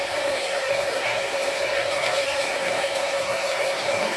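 Rain falling steadily, an even hiss, with a steady humming tone underneath.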